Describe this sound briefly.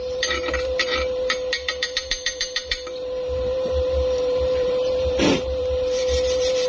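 Chipping hammer knocking the slag off a fresh stick-weld bead on steel: quick, irregular metallic taps, with a fast run of taps late on before they stop.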